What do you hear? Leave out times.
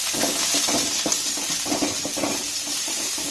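Chopped onions sizzling in hot oil in a metal kadai, with a spatula scraping and knocking against the pan in short strokes as they are stirred.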